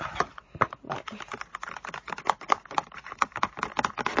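Rapid clicking and tapping of a utensil stirring a watery mixture in a clear plastic tub, the clicks crowded close together as in sped-up footage.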